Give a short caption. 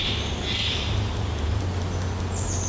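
Birds calling in the forest with short, high whistled notes.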